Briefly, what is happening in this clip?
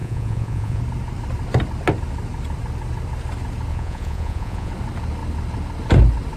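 Volkswagen CC idling steadily.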